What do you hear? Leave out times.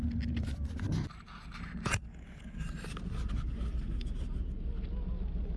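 Motorboat engine running with a steady low hum.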